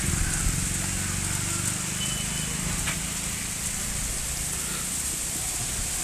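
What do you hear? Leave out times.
Wind buffeting the microphone, with a steady high drone of insects in the background.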